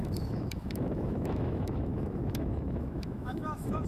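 Wind buffeting the microphone: a steady, loud rumble, with a few sharp clicks scattered through it.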